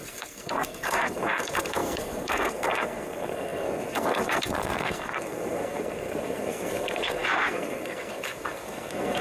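Mountain bike rolling fast down a dirt forest trail: tyre noise on the dirt with frequent sharp rattles and knocks from the bike over bumps, and brief gusts of wind on the microphone.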